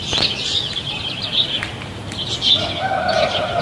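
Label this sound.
frying oil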